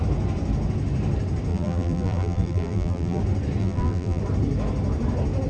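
Steady low rumbling noise of an underground railway station, with faint voices in the background.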